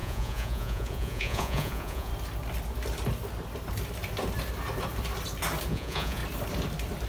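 A crowd of mice scrabbling and clambering over each other and a glass box, with scattered clicks and scratches of claws on glass and plastic over a steady low rumble.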